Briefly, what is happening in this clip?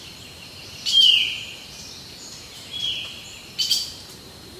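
Several birds calling over a low background hiss.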